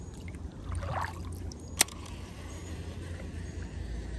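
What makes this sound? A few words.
water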